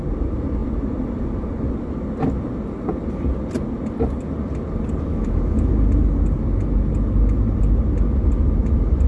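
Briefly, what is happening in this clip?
Inside a moving car: a steady low rumble of engine and tyre road noise.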